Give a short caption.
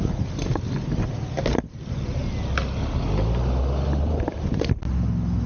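BMX bike ridden over paving: tyres rolling, wind on the microphone, and a few sharp clicks and knocks from the bike.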